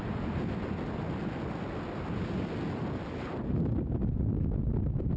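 Loud wind rushing over a skydiver's body-mounted camera microphone in freefall, a steady roar of air noise. About two-thirds of the way through it turns heavier and deeper as the buffeting on the microphone grows.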